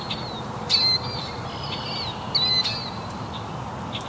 Killdear and Red-winged Blackbirds chirping
Killdears and Red-winged Blackbirds sing and chirp / chatter on the early spring evening. City noise in BG.
ambiance, bird, birds, birdsong, chirping, field-recording, nature, singing, songs